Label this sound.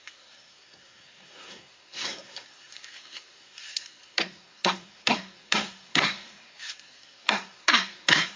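hammer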